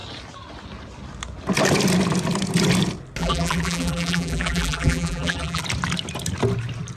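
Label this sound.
water splashing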